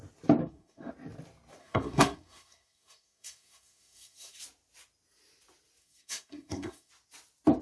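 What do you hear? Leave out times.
Wooden pieces and tools being handled and set down on a wooden workbench: scattered clicks and knocks.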